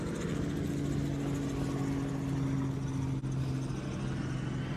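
Engine of a tourist trolley running at a steady, even pitch, over a constant rushing noise.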